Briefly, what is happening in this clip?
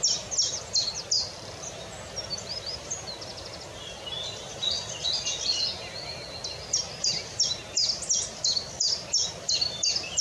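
Wood warbler singing: runs of sharp, high ticking notes that speed up into a loud shivering trill, repeated several times. A steady low background noise runs underneath.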